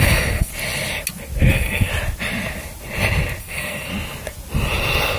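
A girl breathing softly close to a phone's microphone, a run of breaths in and out about one a second, with a single sharp click about a second in.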